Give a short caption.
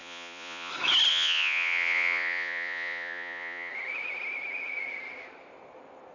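Sunrise whistling rocket firework: the fuse fizzes.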